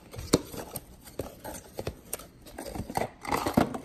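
Small cardboard box being handled and opened on a table: scattered knocks and taps with cardboard rustling, busiest near the end.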